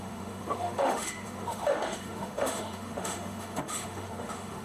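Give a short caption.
Kathakali percussion ensemble playing sparse, irregular sharp strokes of drum and metallic cymbal or gong, over a steady low hum.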